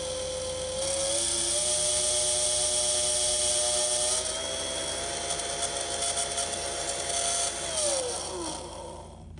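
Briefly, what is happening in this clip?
Hanpose 775 brushed DC motor running unloaded on a bench supply.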